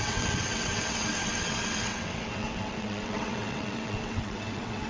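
Hot-drink vending machine dispensing hot chocolate into a paper cup: a steady machine hum, with a high whine that stops about two seconds in.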